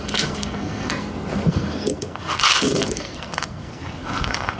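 Calico cat crunching dry cat food, heard as scattered short crunches, with one louder noise a little past halfway.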